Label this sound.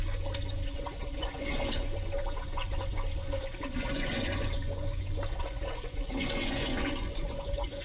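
air bubbles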